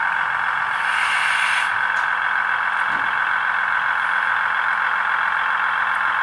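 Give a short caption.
Recorded diesel engine sound of a British Rail Class 158 diesel multiple unit, played through the small speaker of a Bachmann OO-gauge model by its Zimo MX645P22 sound decoder. The engine runs steadily as the unit pulls in and stops.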